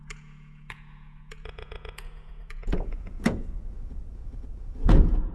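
A low steady hum with light, evenly spaced ticks that stops about two and a half seconds in. Then three or four sharp knocks and dull thumps follow, the loudest and deepest just before the end.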